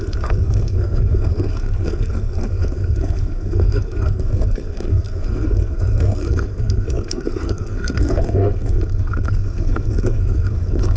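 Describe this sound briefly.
Muffled water noise picked up by a camera held underwater.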